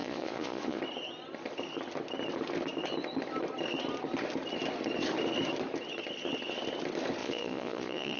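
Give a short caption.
New Year's fireworks going off in many places at once: a continuous dense crackle of firecrackers with rocket and battery bangs. A high tone pulses on and off throughout, in short repeated bursts with a few longer ones.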